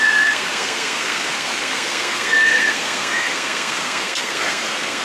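Steady rain falling, an even hiss, with a few short high-pitched chirps: one near the start and two around the middle.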